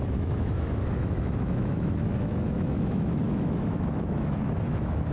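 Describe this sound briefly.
2023 Triumph Street Triple 765 RS's three-cylinder engine at speed, its note rising and falling again and again under a steady rush of wind over the microphone.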